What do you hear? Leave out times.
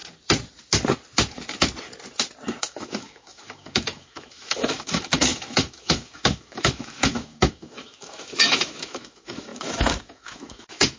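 Machete blade striking and trimming bamboo strips: a long run of sharp knocks and cracks.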